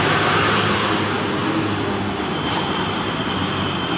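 Steady rumble of busy street traffic.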